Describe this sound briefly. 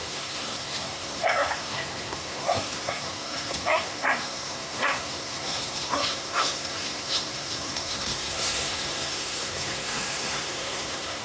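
Westie (West Highland white terrier) giving a series of short, sharp yaps at a running vacuum cleaner, over the cleaner's steady hissing drone.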